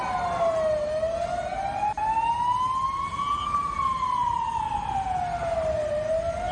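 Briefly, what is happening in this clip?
Emergency siren wailing.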